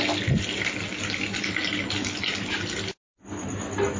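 Leftover frying oil sizzling and bubbling in a non-stick kadai, a steady hiss, with one low thump about half a second in. The sound drops out for a moment about three seconds in, then resumes quieter.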